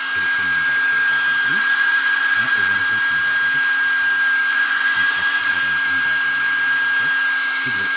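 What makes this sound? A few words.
hair dryer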